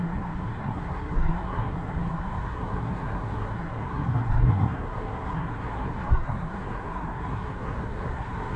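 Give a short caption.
Steady road and engine noise of a car driving on a suburban road. Several short low thumps break through it.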